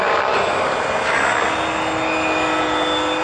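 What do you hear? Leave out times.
Electric ducted fan of a radio-controlled F-16 model jet whining faintly at a distance: a steady high tone that dips slightly in pitch now and then.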